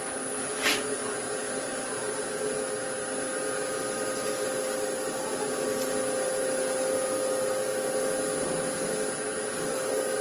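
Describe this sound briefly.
Wood lathe running at a steady speed with a steady hum, spinning a large bowl.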